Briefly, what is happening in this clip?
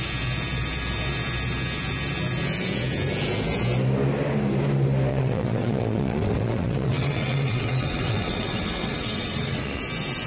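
Electric tattoo machine buzzing steadily while it works a neck tattoo.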